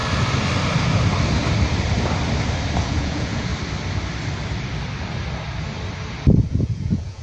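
Steady wind noise on the microphone, a even rushing hiss strongest in the low rumble. It cuts off abruptly near the end, followed by a few low bumps.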